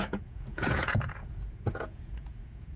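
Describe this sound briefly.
Wires and a twist-on wire connector being handled in a steel electrical box.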